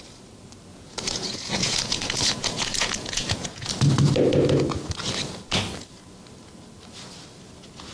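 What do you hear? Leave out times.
A foil trading-card pack wrapper being torn open and crinkled in the hands.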